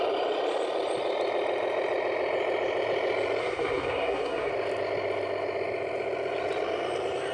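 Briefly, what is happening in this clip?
Simulated diesel engine sound from an RC model truck's sound module, played through its small onboard speaker, as the radio-controlled tipper truck drives up a gravel slope.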